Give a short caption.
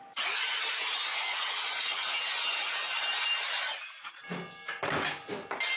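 Evolution R185 circular saw running steadily through plywood in two stretches.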